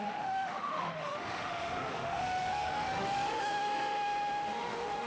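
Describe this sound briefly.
Drift cars' engines revving up and down hard while sliding, with tyre squeal over the top.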